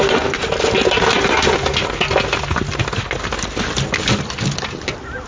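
Fried shark pieces tipped into a large aluminium pot: a rapid patter of small knocks and clatters as the crisp pieces land on the metal and are pushed in by hand. The clatter thins out over the last couple of seconds.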